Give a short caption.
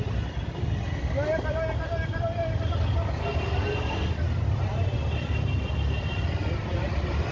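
Busy city-street traffic with a steady low rumble of engines. Vehicle horns give several short honks throughout.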